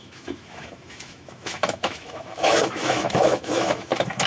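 Sliding paper trimmer cutting a sheet of patterned paper: a few clicks as the blade carriage is set, then about two seconds of rasping as it slides down the rail, ending with a sharp click.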